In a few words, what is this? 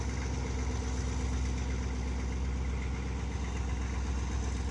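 diesel locomotive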